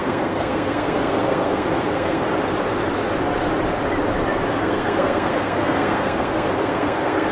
Soundscapes > Nature
Seashore atmos 1
Seashore atmosphere, day, exterior recorded in the Therma bay, Ikaria, Greece. Some birds can be heard.
shore, beach, sea, field-recording, faraway, bay, atmos, birds, waves, seashore, ocean